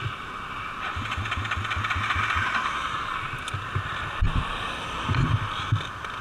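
A quad's engine running with a low, rhythmic throb, then several heavy thuds from about four seconds in as the quad flips over backwards onto the road.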